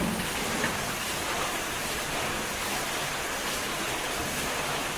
Worsborough Water Mill
Sound of the water wheel and wooden mill wheels.
Barnsley, UK, 17 August 2010